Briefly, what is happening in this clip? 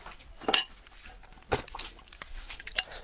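Close-miked eating sounds: chewing and mouth noises, with irregular clicks of chopsticks against a rice bowl and plate.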